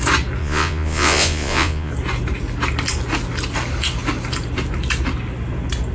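Tortilla chips being bitten and chewed: an irregular run of crisp crunches.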